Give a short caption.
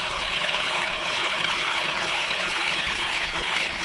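Hand ice auger being cranked through reservoir ice: a steady grinding of the blades cutting ice.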